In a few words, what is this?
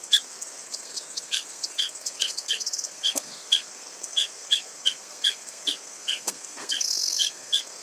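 birds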